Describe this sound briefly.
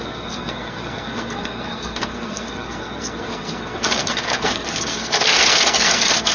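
Wooden skewer sticks being stirred and shuffled by hand in a plastic tub of dye water.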